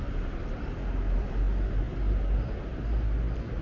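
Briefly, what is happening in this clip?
Outdoor city street ambience: road traffic going by.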